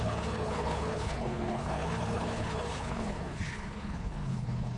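Twin-turbo 388 cubic inch LS V8 of a 1965 Chevelle, driving, with the engine note rising and dipping several times as the revs change. It settles into a steady, lower drone near the end.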